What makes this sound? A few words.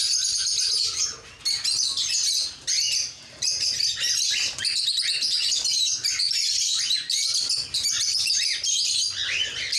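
cockatiel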